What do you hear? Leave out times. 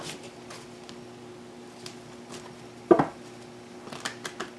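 Tarot deck being shuffled by hand: quick clusters of soft card flicks and slides.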